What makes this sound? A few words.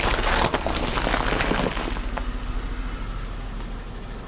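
cauliflower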